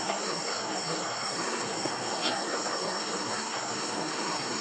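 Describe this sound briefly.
Steady, high-pitched trilling of insects, likely crickets.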